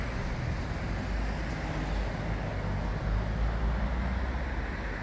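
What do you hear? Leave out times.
Street traffic: cars passing steadily with a low engine and tyre rumble.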